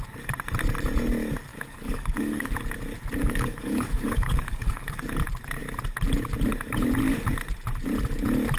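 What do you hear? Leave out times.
Enduro dirt bike's engine revving up and down as it is ridden hard over a rough forest trail.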